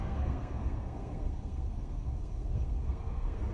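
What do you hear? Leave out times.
Pickup truck driving, heard from inside the cab.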